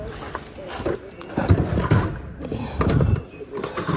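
Irregular footsteps and short knocks of wire pet cages being carried and set down in a car's boot.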